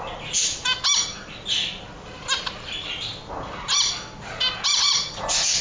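Small white pet birds calling: about ten short calls, spaced unevenly, some in quick pairs.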